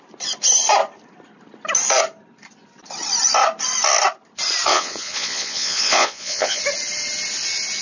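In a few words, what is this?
impact driver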